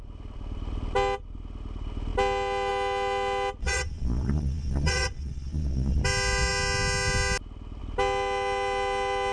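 Motorcycle horns sounding together in two notes: four short toots mixed with three longer blasts of about a second each, over a low rumble of wind and engine.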